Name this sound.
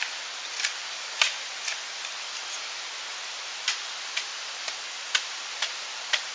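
taps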